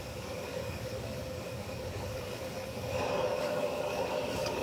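High-flame gas wok burner running steadily under a wok of noodles bubbling in broth, with a ladle stirring. The sound gets louder about three seconds in.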